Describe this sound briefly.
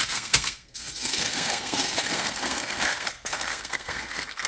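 Aluminium foil being folded and crumpled by hand around a pipe wrench, an irregular crackling and crinkling with sharp crackles and short pauses.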